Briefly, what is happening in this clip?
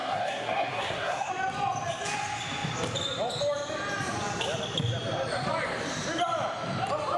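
A basketball game on a hardwood gym floor: the ball bouncing, many short squeaks of sneakers, and voices of players and spectators echoing in the large hall.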